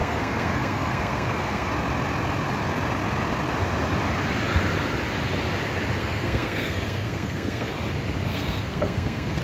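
Mountain stream rushing over rocks, a steady whooshing water noise.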